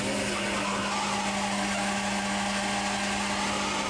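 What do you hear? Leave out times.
Hydraulic line hauler pulling in a string of sablefish traps: a steady mechanical hum that creeps up in pitch, with squealing tones that rise and fall over and over as the line runs through the block.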